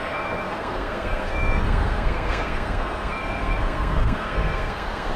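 Boeing 777-300 airliner's jet engines giving a steady rushing rumble as it rolls out along the runway after landing, swelling again near the end, with a faint high whine that comes and goes.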